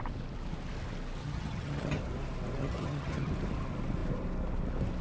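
Crab fishing boat's engine running steadily, with water rushing and splashing along the hull and wind on the microphone; a couple of short knocks.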